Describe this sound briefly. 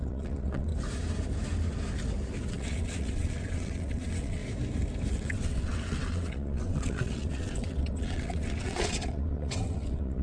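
Close-up eating sounds: chewing and crunching of crispy fries, with a plastic fork scraping and clicking in a plastic takeout container. A steady low rumble runs underneath.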